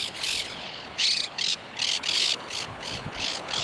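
Footsteps crunching in dry sand, a quick series of short scrunches at walking pace, about two to three a second.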